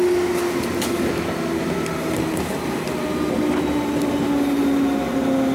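Electric commuter train heard from inside the car, its motor and gear whine falling steadily in pitch as it slows alongside a station platform, with the rumble of the wheels and a few sharp clicks from the track and car body.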